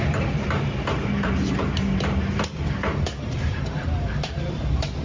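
Cleaver chopping into a goat's head: a dozen or so sharp strikes, about two a second and unevenly spaced, over a steady low hum.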